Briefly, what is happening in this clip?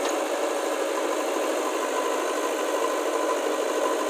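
JCB 3DX Eco backhoe loader's diesel engine running steadily under load while the backhoe digs, with a few faint clicks along the way.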